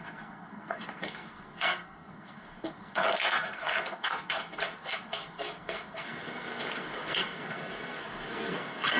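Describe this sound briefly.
Light metallic clicks and clinks as a toothed cam belt pulley is handled and slid onto the crankshaft nose of an aluminium engine block.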